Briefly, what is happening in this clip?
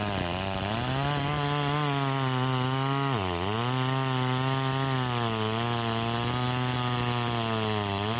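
Homelite C-5 two-stroke chainsaw cutting through a large log under load.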